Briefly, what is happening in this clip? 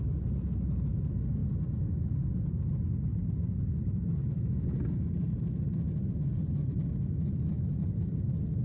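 Steady low rumble of a Boeing 737-800's CFM56 jet engines and airflow heard inside the cabin.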